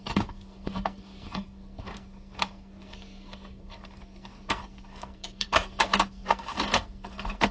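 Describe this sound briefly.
A screwdriver turning the worm screw of the steel band clamp that holds the toilet on, loosening it.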